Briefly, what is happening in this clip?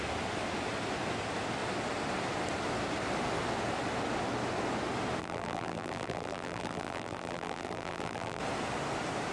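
Steady, continuous wash of surf breaking along the shoreline.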